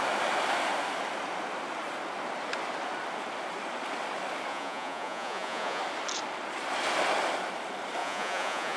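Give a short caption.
Ocean surf washing onto a sandy beach.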